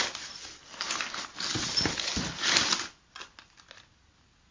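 Crumpled packing paper rustling and crinkling as hands dig through it inside a cardboard box, stopping about three seconds in, followed by a few faint ticks as a small cardboard box is handled.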